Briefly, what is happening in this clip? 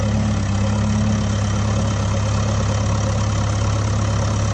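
Engine idling steadily with a low, pulsing hum.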